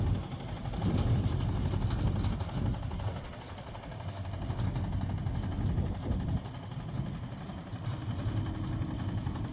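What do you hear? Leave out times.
Small concrete dumper's engine running with a steady clattering hum as the machine is driven around, the engine note rising and falling with short dips in revs several times.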